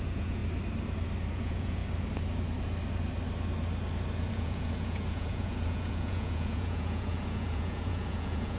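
A vehicle engine running steadily, a constant low rumble heard from inside its cab.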